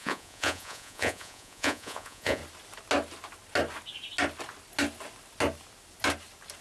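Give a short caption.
Hand tools working packed earth in an underground dugout. First come uneven scrapes of a small hoe on the earth floor.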